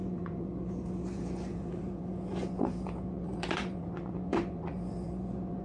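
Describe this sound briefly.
Plastic pistol hard case being shut: faint handling rustles.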